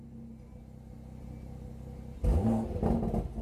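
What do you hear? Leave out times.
BMW M140i's turbocharged straight-six, revved at a standstill through its M Performance exhaust in Sport mode.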